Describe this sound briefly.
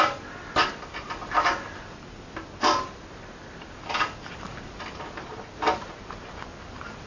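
Irregular light clicks and taps, about a dozen at uneven spacing, from gloved hands and a tool working at the rear mounting bolt of a motorcycle fuel tank.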